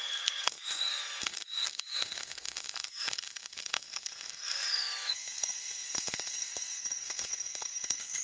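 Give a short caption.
A run of workshop tool sounds in quick succession.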